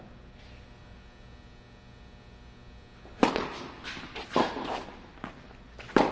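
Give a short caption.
Tennis balls struck by rackets and bouncing on an indoor hard court: sharp pops with an echo from the hall.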